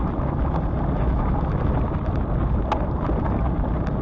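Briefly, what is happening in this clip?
Bicycle riding: steady rumble of wind and tyre noise.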